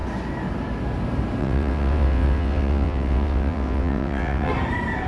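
Steady machine-shop noise: a low mechanical hum that swells for a couple of seconds in the middle, with faint voices in the background near the end.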